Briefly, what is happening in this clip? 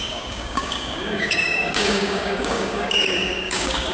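Badminton rally.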